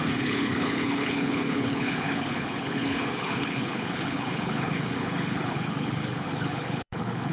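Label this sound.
ambient noise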